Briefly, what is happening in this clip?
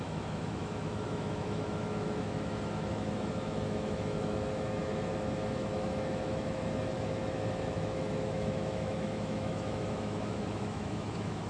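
Airbus A330 flight-deck noise in flight: a steady rushing noise with a low hum under it and a couple of faint steady tones.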